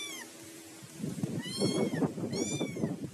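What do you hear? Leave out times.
A cat meowing repeatedly.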